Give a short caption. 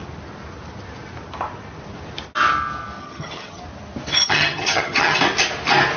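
Metal parts and tools clanking as they are handled during engine work: a few separate knocks, some with a short metallic ring.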